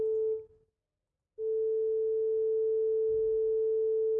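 Online tone generator playing a steady pure sine tone at 439 Hz that stops just under half a second in; after a short silence a second sine tone at 441 Hz starts and holds steady. The two tones are a subtle, nearly imperceptible pitch difference apart.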